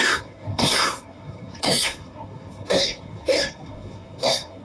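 A person coughing, short sharp coughs about once a second.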